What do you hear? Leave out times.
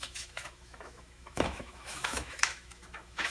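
Hands handling a cardboard Nike shoe box, lifting off its lid and moving the packing inside: scattered light knocks, scrapes and rustles.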